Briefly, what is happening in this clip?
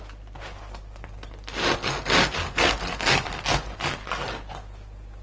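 Knife sawing through a homemade sourdough loaf on a cutting board.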